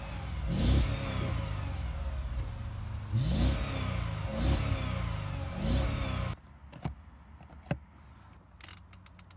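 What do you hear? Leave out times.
Mercedes-Benz W210 E55 AMG's V8 revved while parked: five quick throttle blips, each rising and falling back to idle.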